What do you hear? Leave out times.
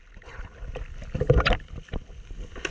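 Breaking-wave whitewater rushing and splashing around a board-level action camera, with sharp splashes and knocks as water hits the camera.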